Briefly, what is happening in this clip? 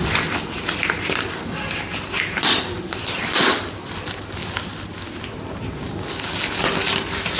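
Latex exam gloves, one white and one green, being pulled on and worked over the hands: crinkling and rubbing of the latex with sharp snaps and slaps.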